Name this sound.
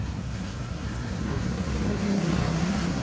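vehicle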